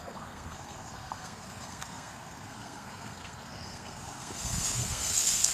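Outdoor background with light rustling in grass. About four and a half seconds in, a louder rushing hiss with a low rumble lasts about a second and a half, then stops.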